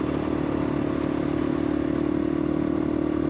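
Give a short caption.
KTM 350 EXC single-cylinder dirt bike engine running at steady cruising revs while riding a gravel road.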